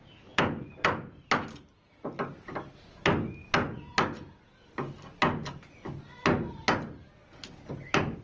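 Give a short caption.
Metal-headed hammer striking the wooden handle of a chisel as it cuts a hinge mortise into the edge of a wooden door.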